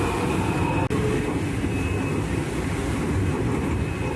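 Racing trimaran driving at speed through big breaking waves: a loud, steady rush of water and spray over a heavy rumble, with wind on the microphone. There is a brief break about a second in.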